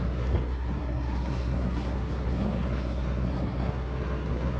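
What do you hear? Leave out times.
Sailing yacht's inboard diesel engine running at a steady cruising speed, a low even drone, with water rushing past the hull and wind on the microphone.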